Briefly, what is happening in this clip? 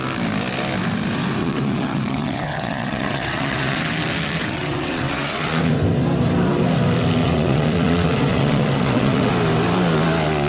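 230cc dirt bike engines racing on a dirt track, the pitch rising and falling again and again as riders rev, shift gears and back off.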